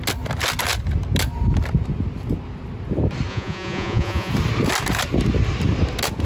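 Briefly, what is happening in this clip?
Nerf Rough Cut spring-powered dart blaster being primed and fired over and over, two darts per shot: clusters of sharp plastic clacks and pops.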